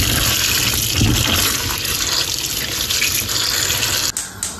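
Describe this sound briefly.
Kitchen tap running onto chopped bok choy stems in a plastic colander while a hand swishes them through the water.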